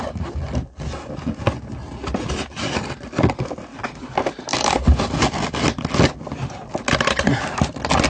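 A cardboard and plastic blister package being worked open with a hand tool: irregular scraping, crinkling and small clicks, with a couple of dull knocks about halfway and near the end.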